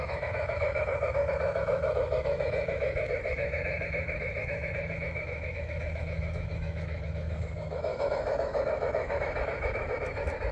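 G-scale model train rolling along its garden track: a steady mechanical running noise from the drive and wheels, with a fast flutter, getting louder again about seven and a half seconds in.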